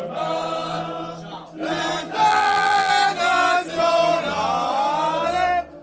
San Marzano, Taranto, Italy. Sonic memory: Tuning on IntSocialism in Southern Italy.
People fighting against the installation of one of the biggest landfill in southern italy, in a moment of rest after a big demonstration in the square, dreaming and tuning on Linternazionale socialism. The fight was supressed in the silence of local population, adding another source of probable pollution on an already compromised land.